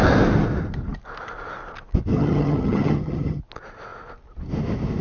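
Heavy, strained breathing of a man exerting himself, three long noisy breaths in a row.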